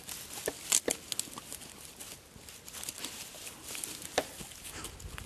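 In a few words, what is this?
dry grass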